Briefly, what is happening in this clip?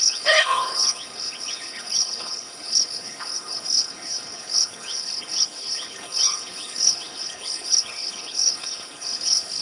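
Insects chirping in a high, steady, evenly pulsing chorus.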